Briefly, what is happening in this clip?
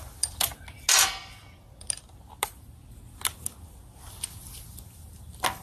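Scattered light clicks and knocks of tools being handled between drilling runs.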